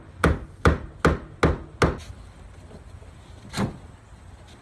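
Sharp taps on a screwdriver set against the fuel pump's locking ring in a 1996 Nissan 240SX (S14) tank, knocking the ring round to loosen it so the pump can be lifted out. Seven quick taps at about two and a half a second, then one more a little later.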